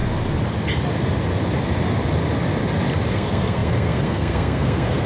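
Heavy surf churning and breaking against a rocky shore: a loud, steady rush of water noise.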